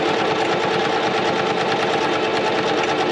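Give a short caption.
Singer electric sewing machine stitching a decorative border pattern through scrapbook cardstock.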